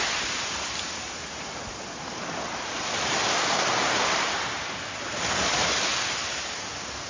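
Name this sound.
waves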